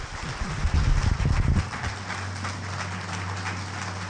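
Audience applauding. In the first two seconds, loud low thumps from the handheld microphone being handled, then a steady low hum under the clapping.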